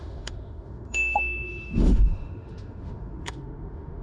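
A clear bell-like ding starts suddenly about a second in and rings on steadily for about two seconds. A short, loud rush of noise cuts across it about two seconds in.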